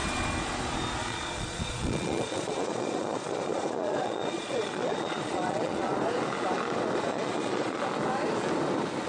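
Scale RC model of a tandem-rotor Boeing CH-47 Chinook flying a low pass, its twin rotors and drive making a steady noisy whirr. The sound changes abruptly about one and a half seconds in, with the low rumble falling away.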